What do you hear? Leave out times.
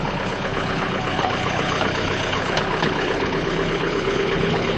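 Arbos 3055 tractor's diesel engine running steadily while it pulls a disc harrow through wet soil.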